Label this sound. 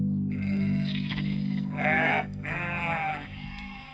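frog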